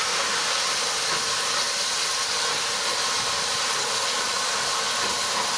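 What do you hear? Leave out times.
Standing steam locomotive letting off steam: a loud, steady hiss.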